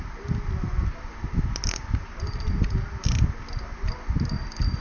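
Daiwa 3500 spinning reel being handled up close while its drag is set: light clicks and ticks from the reel's mechanism over low, uneven thumps of fingers on the reel.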